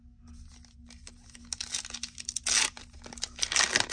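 Foil wrapper of a 2020 Topps Holiday baseball card pack crinkling and being torn open in a few quick rips, the loudest about two and a half seconds in and another run of rips near the end.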